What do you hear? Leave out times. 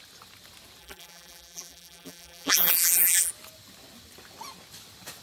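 Macaques squabbling over bananas.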